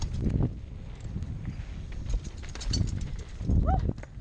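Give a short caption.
Mountain bike rattling and bumping down a rough dirt trail, with wind buffeting the camera microphone as a steady low rumble. A few brief pitched sounds rise and fall over it.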